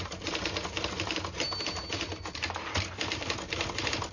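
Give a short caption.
Olympia SF portable typewriter typed on at full speed: a rapid, continuous clatter of keystrokes, broken by a few short pauses. The machine is quick enough that the typist cannot outpace it.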